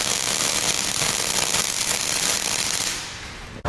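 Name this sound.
arc welding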